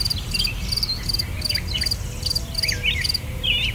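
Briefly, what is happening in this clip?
Insects chirping in a steady, rapid pulse, with many short high chirps scattered over it and a low rumble underneath: a nature ambience track.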